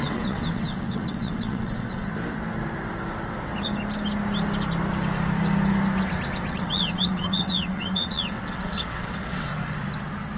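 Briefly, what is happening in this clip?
Pleci (white-eye) singing a fast, varied run of high chirps and twittering phrases.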